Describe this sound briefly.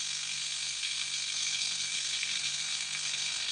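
Makita 18V cordless impact wrench hammering continuously in reverse against a bolt tightened to 700 N·m that it fails to break loose.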